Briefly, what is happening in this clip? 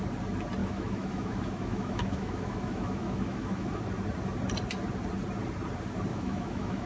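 Steady low hum of room tone.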